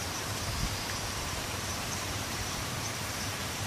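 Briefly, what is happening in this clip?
Outdoor ambience: a steady high-pitched insect drone over a low background hiss.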